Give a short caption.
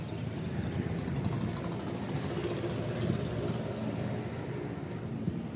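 Steady low rumble of road traffic on the bridge roadway.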